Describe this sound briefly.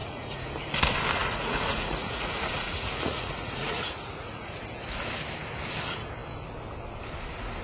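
Mountain bike riding over dirt jumps.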